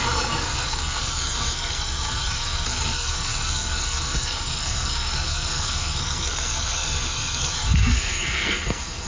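Steady hiss of water flowing through the clear supply tubing and rotameter flowmeter, with a short low bump about 7.5 seconds in, after which the hiss drops.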